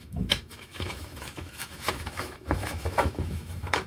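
Paper rustling as a kit's instruction sheet is handled and lifted, with scattered light clicks and taps of handling, one sharper click about half a second in.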